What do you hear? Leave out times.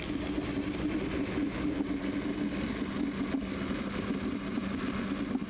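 Dodge Ram 1500 pickup's engine idling under the open hood, a steady, even hum.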